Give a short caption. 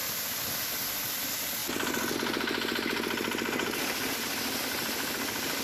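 Engine-driven corn sheller running loudly and steadily while it shells maize.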